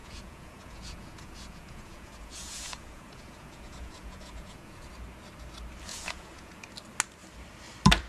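A pen drawing short strokes on painted paper, heard as faint scratching. Near the end comes a single sharp knock as the pen is put down on the tabletop.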